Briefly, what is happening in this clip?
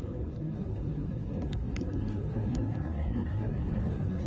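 Airbus A320 cabin during the takeoff roll: a loud, steady low rumble of engines and wheels on the runway.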